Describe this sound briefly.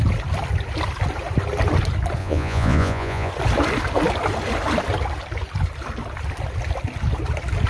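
Wind gusting on the microphone with small waves lapping against the rocky lakeshore, a steady rumbling rush that swells and eases.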